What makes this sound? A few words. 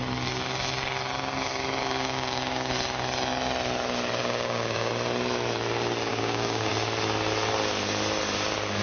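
truck engine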